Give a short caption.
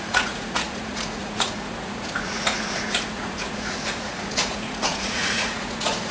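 A dog licking and smacking at sticky peanut butter.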